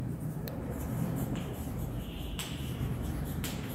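Chalk writing on a blackboard: faint scratching with a few sharp taps of the chalk about a second apart as letters are written, over a low steady room hum.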